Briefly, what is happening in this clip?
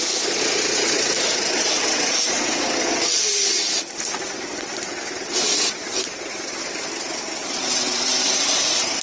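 Farm tractor's diesel engine running while it works a hydraulic log-loading crane and grapple, its engine speed rising and falling a few times as the hydraulics take load.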